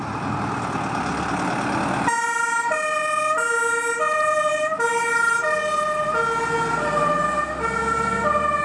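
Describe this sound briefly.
An LF8/6 fire engine approaches.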